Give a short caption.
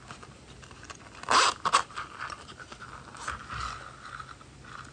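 Small plastic case being handled and opened.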